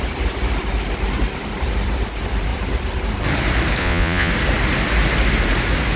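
Heavy rain falling, a steady hiss. About three and a half seconds in, the sound changes abruptly to a brighter, denser hiss with individual drops ticking.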